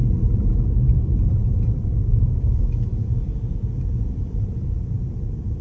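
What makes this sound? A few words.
car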